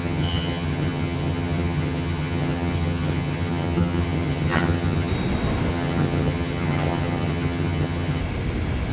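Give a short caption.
Otis Series 5 elevator arriving.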